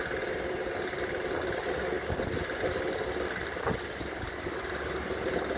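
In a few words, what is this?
helicopter engine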